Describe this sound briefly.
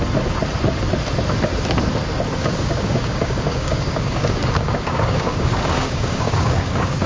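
Caterpillar 335 excavator working rock: engine and hydraulics running under load, with continuous clattering and scraping of stone.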